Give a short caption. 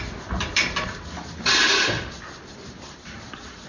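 A hand scratching and rubbing a bull's thick hairy coat: a rough, rustling scrape.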